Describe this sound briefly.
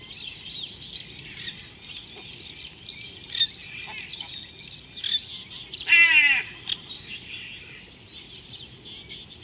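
Dense chorus of many birds chirping and calling at a waterhole.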